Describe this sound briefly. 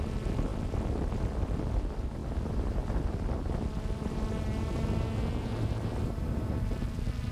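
Multirotor drone's motors and propellers whining steadily, picked up close on the drone's own microphone, with wind rumble underneath.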